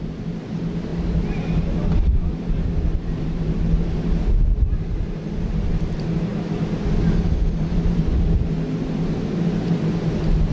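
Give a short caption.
Wind buffeting an open-air microphone: a loud, steady low rumble with a faint low hum underneath.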